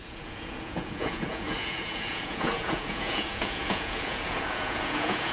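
Single-car diesel railcar approaching and passing, its sound growing steadily louder. Its wheels clatter over the rail joints in a run of sharp clicks.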